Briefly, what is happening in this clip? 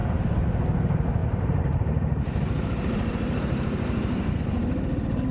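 Motorcycle engine running while riding in city traffic, its pitch rising and falling with the throttle, over a steady hiss of road and wind noise picked up by a handlebar-mounted camera.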